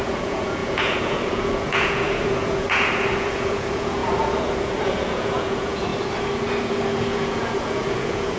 "Terrace May 5th afternoon in the time of COVID19" Soundscape
Chapter LXVII of Ascolto il tuo cuore, città. I listen to your heart, city
Tuesday May5th 2020. Fixed position on an internal terrace at San Salvario district Turin, fifty six days (but second day of Phase 2) of emergency disposition due to the epidemic of COVID19
Start at 2:10 p.m. end at 2:57 p.m. duration of recording 47'17''
Piemonte, Italia, 5 May 2020, 14:10